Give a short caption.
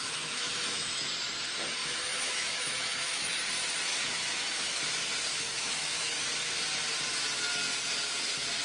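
Angle grinder running continuously against a steel tube frame, a steady grinding hiss with a high motor whine that sags a few times as the disc bites under load.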